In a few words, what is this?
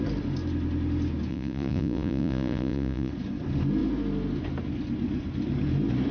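car engine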